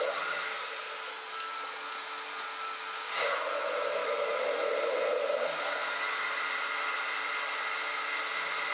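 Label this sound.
water pump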